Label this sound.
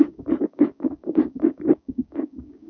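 fountain pen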